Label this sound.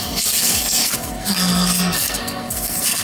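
paper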